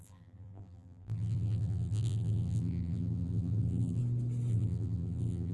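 A machine running with a steady low drone that cuts in abruptly just over a second in and holds unchanged.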